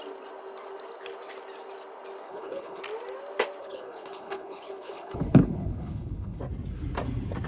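Scattered sharp clicks and knocks of tools and the plastic timing belt cover being unbolted and lifted off a Ford Mondeo 2.0 TDCI diesel engine, over a steady hum. About five and a half seconds in, the background changes abruptly to a deeper rumble, with a loud knock.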